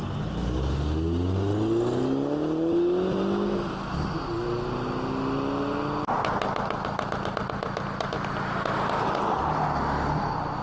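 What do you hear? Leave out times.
Cars pulling out of a junction and accelerating away, their engine notes rising in pitch as they pull through the gears.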